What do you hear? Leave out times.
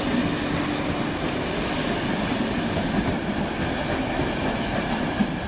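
Train passing close by: a steady rumble of wheels on rail.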